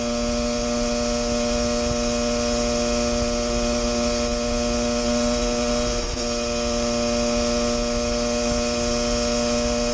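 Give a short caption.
Husqvarna 144 SMR supermoto's engine running at a steady cruise, holding one constant note, with wind rush on the microphone.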